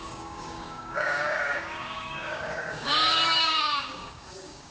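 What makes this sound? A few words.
lamb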